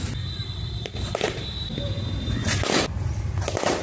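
Cricket ball being struck by a bat, three sharp knocks spread over a few seconds, the loudest a little past the middle.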